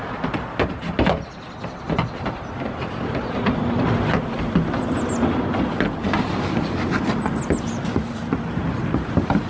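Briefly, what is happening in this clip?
Goat kids' hooves tapping and clattering on a small wooden hut's roof as they jump about: irregular sharp knocks over steady outdoor background noise.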